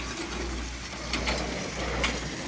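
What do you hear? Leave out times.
Steam locomotive hissing steam, with scattered sharp clicks.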